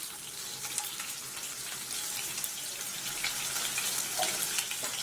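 Sliced onions frying in hot oil in a kadai: a steady sizzling hiss dotted with small crackles.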